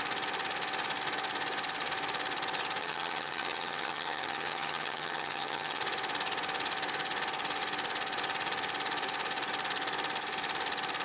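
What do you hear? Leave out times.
Super 8 film projector running steadily: an even mechanical whir with a constant tone and hiss over the silent footage.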